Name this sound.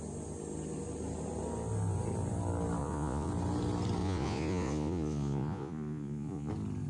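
vehicle engine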